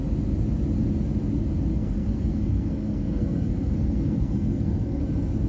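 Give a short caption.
Cabin noise of an Airbus A320 on final approach, heard from a window seat over the wing: a steady jet-engine and airflow drone with a low steady hum.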